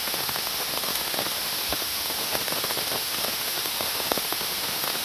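Steady rain falling, with many individual drops striking close by as short sharp ticks.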